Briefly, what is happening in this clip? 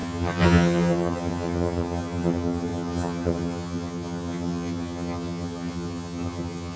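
Thunderstorm.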